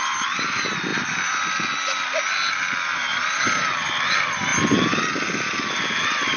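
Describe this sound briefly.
Aerokinetix Yak 55M Pro radio-control aerobatic plane's motor and propeller running, the pitch wavering constantly as the throttle works through hovers and low passes over the water.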